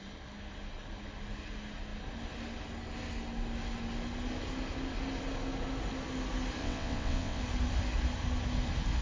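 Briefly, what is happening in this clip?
Jet ski running at speed across choppy water: a low engine drone that rises in pitch and grows steadily louder as it speeds up, over rushing water and wind.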